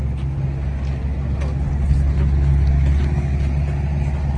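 An engine running steadily, an even low drone with no revving.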